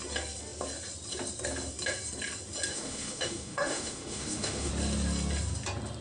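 Flat wooden spatula stirring and scraping coriander seeds, curry leaves and whole spices around a metal kadai, in irregular scrapes with small clicks of seeds against the pan, over a light sizzle from the pan.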